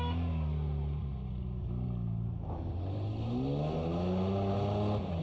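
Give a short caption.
Off-road 4x4 engines running in a mud pit.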